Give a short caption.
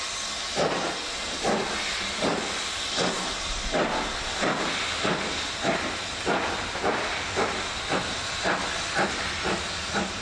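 BR Standard Class 7 Britannia Pacific 70013 Oliver Cromwell working hard with a train.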